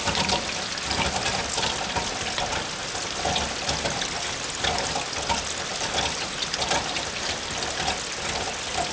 Soundscapes > Nature
Rain & Water Going Through a Roof Duct
The Sound of Rainwater going through a Roof Duct with Heavy Rain in the Background. Recorded with a ZOOM H6 and a Sennheiser MKE 600 Shotgun Microphone. Go Create!!!
Storm, Rain, Nature, Enviroment, Water